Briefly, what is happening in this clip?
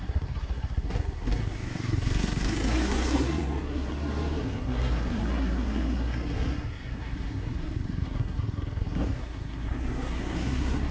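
Kawasaki KLX 230 dirt bike's air-cooled single-cylinder four-stroke engine running under way.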